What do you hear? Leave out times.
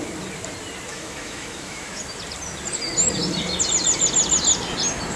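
Low outdoor background noise.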